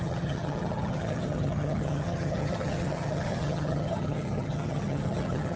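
A sportfishing boat's engine running with a steady low hum, under water and wind noise, while a conventional fishing reel is cranked in to bring a fish up.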